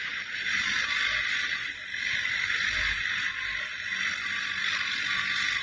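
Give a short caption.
Distant Caterpillar 120K2 motor grader working.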